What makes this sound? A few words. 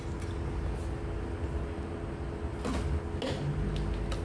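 room tone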